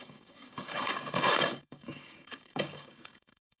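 A cardboard shipping box and a mug's packaging being handled as the mug is lifted out: rustling and scraping, loudest about one and a half seconds in, then a few softer rustles.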